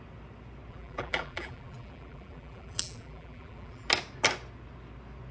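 Scissors cutting yarn and being put down on a wooden tabletop: a few light clicks about half a second in, one sharp click about two and a half seconds in, then two quick clacks a moment later.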